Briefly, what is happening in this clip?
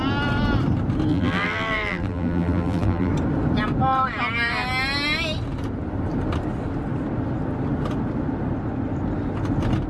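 Steady low rumble of a car heard from inside its cabin.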